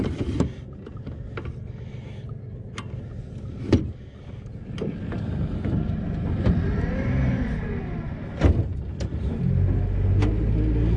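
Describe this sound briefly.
Clicks and knocks of folding boat seats and gear being handled in an aluminium fishing boat.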